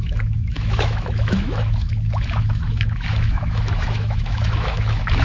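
Water sloshing and splashing against a small inflatable fishing boat in short irregular bursts, over a steady low rumble.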